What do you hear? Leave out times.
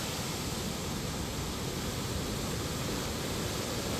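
Rough surf stirred up by a passing typhoon, breaking and washing up a sandy beach.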